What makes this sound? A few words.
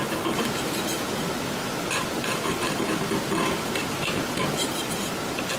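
palette knife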